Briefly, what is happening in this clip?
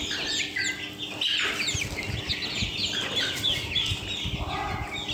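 A flock of Australorp chickens clucking and calling all through, many birds at once.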